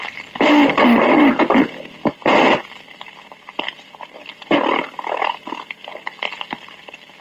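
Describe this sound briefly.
Dallas Police Department channel 2 Dictabelt recording from 1963, played back at half speed: radio transmissions with the voices slowed and lowered in pitch so the words are not understood, coming in short bursts.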